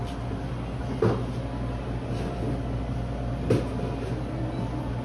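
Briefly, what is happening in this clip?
Six scattered sharp knocks and clinks of dishes, lids and serving utensils at a breakfast buffet, over a steady low hum.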